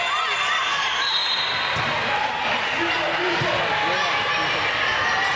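Indoor volleyball rally: the ball is struck a few times, with sharp smacks among a steady mix of players' calls and spectators' voices.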